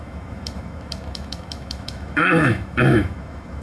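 A man laughing briefly: two short voiced bursts with falling pitch about two and a half and three seconds in, and another right at the end.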